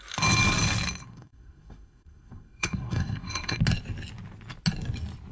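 Chocolate chips and chunks poured into a ceramic bowl: a loud clatter lasting about a second, with the bowl ringing. Then a metal spoon stirs them through flour and cocoa, scraping and clinking against the bowl three times about a second apart.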